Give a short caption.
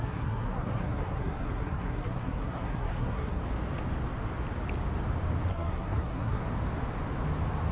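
Steady road traffic noise: a continuous low rumble of cars passing on the road.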